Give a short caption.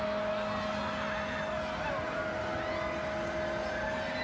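Thrill-ride machinery running with a steady two-note hum, and many riders screaming and shouting over it.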